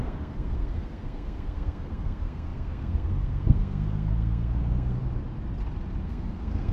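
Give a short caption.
Road traffic at a city intersection: car and truck engines running and passing, a steady low rumble with tyre noise.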